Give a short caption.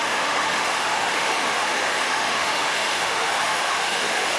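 Hand-held hair dryer blowing steadily while hair is blow-dried and styled.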